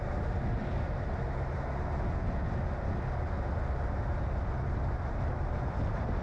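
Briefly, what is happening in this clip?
A car being driven, with steady engine and road noise. The engine note rises and falls slowly.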